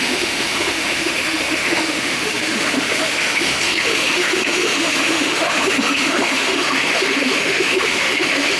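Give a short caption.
Steady rush of running water, with scattered faint clicks.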